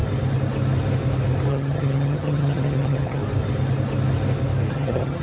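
Commercial gas wok stove running with a steady low roar, while oil with curry leaves and chilli sizzles in the wok.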